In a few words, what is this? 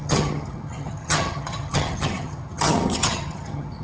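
knocks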